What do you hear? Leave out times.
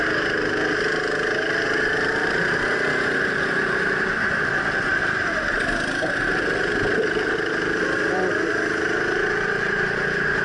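Go-kart engine heard from on board the kart, running hard through laps, its pitch rising and falling over and over as the driver goes on and off the throttle through the corners.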